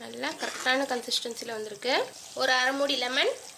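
A woman's voice talking, with a ladle stirring thick chana masala gravy simmering in a steel pot underneath.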